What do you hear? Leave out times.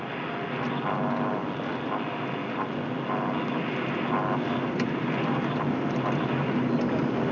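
Car radio hissing with static as it is tuned and finds no station, over the steady running of the car on the road, with a few short clicks along the way.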